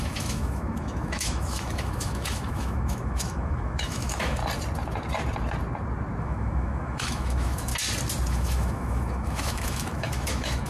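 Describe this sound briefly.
Hands working potting soil around a plant in a soft plastic nursery pot: scattered rustles and small clicks.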